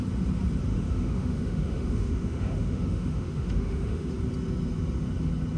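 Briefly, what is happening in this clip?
Steady low cabin rumble inside a Boeing 737-700 taxiing after landing, its CFM56-7B engines at idle.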